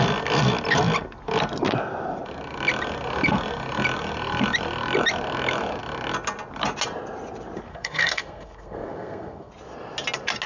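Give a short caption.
Hand-cranked bench slip roll turning, its gears clicking and the steel strip clanking and scraping through the rollers as it is rolled into a ring.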